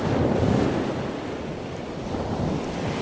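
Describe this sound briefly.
Ocean surf.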